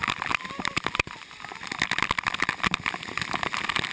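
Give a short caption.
Water from overhead spray fixtures showering down onto the river surface and the waterproof action camera.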